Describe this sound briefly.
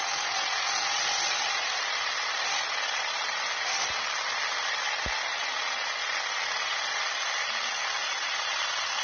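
3D-printed blown Hemi V8 model engine running on its first startup, a small electric motor spinning the printed crank, belts and supercharger with a steady, high-pitched mechanical whirring clatter, like a small drill.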